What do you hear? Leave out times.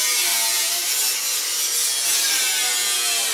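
Corded electric angle grinder with a thin cutoff disc cutting through the sheet steel of a truck's rusted cab corner.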